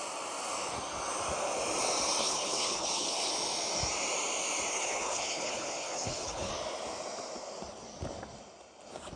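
Air rushing out of the large open valve of an Intex Explorer K2 inflatable canoe as the folded hull is pressed flat: a steady hiss that swells about one and a half seconds in and fades away over the last few seconds as the last air is squeezed out.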